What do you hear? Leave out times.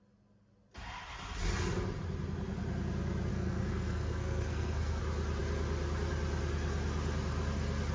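Cold start of a 392 Hemi V8 (6.4-litre Gen III crate engine) breathing through custom headers and a 3-inch exhaust. A few light clicks come first.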